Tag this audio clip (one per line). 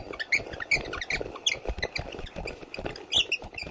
crank
device
cranking
squeaky